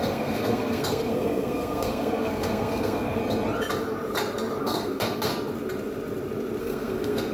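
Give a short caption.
Commercial gas wok range running with a loud, steady rushing noise, over which a metal ladle repeatedly clanks against a wok as food is stir-fried over high flame.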